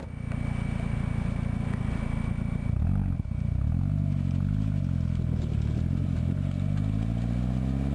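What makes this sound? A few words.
car exhaust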